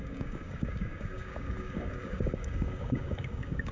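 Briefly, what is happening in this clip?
Underwater sound through a GoPro's housing.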